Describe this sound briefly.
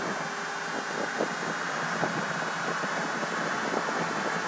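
Motorcycle riding at road speed, heard mostly as wind rushing over the microphone, with irregular gusting flutters.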